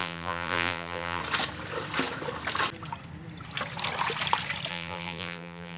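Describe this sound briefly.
Squid rings being washed by hand in a large aluminium basin of water.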